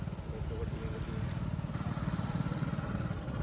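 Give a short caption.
Motorcycle engine running steadily as it rides along a road.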